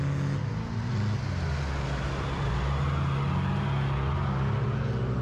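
Off-road 4x4s' engines running hard as the trucks churn through deep mud, with their engine notes shifting in pitch about half a second in and the tyres and mud adding a heavy hiss.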